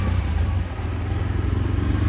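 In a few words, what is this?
vehicle engine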